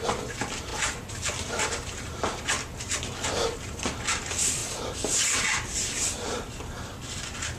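A man breathing hard in short puffs while exercising on TRX suspension straps, mixed with a string of light clicks and taps; the loudest breath comes about five and a half seconds in.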